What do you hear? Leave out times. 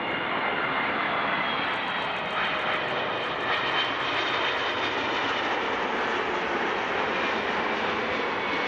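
Boeing 777 jet airliner passing close by, its engines giving a broad rush with a high whine on top.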